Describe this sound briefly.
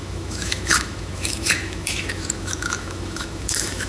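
Sticky crackles and clicks of clear bead-filled slime as it is squeezed and pulled out of a soft plastic pig-shaped container.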